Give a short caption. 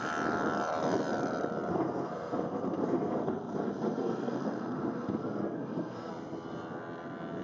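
The DLE 111 twin-cylinder two-stroke petrol engine of a large radio-controlled scale model plane drones steadily through its takeoff run and climb-out. Its pitch bends up and down as the plane passes, and the sound grows fainter as it climbs away.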